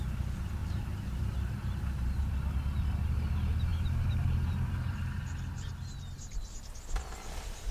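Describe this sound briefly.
A vehicle engine idling, a steady low rumble.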